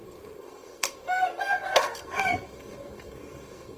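A rooster crowing once, a pitched call of about a second and a half broken into several parts. Just before it, a metal ladle knocks against the cooking pot.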